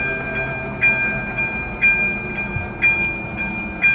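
Level-crossing warning bell striking about once a second, each strike a two-tone ding that rings on until the next, five strikes in all. It keeps ringing while the barriers lift after the train has passed.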